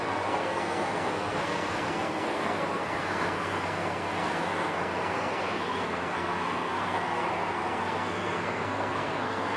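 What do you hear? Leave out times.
Kiesel KMC 600 demolition machine's six-cylinder Isuzu turbo-diesel running steadily with a low hum, as its hydraulic telescopic boom shifts slowly.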